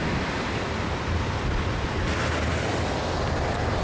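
Steady rush of creek water flowing through the current below a spillway dam, turning a little brighter and hissier about halfway through.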